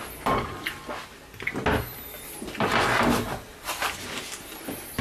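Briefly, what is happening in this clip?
Kitchen handling sounds.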